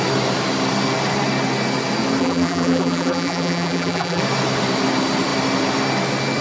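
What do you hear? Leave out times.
Tacony-built Simplicity 7850 upright vacuum running on carpet as it is pushed, a steady motor hum with a thin, constant high whine.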